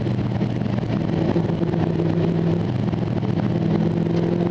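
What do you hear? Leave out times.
1973 Ford XA Falcon Coupe race car's engine heard from inside the cabin, under hard acceleration on track.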